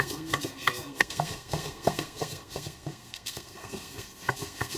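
Thin rolling pin rolling out dumpling wrappers on a floured wooden board, knocking and rubbing against the board about three times a second.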